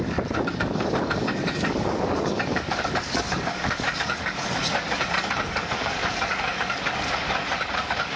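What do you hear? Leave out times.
Steam-hauled passenger train running past, a loud, continuous clatter of wheels on the rails.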